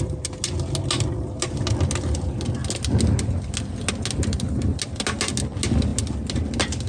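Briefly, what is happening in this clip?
Beech wood fire crackling in a metal bucket: irregular sharp pops and snaps throughout.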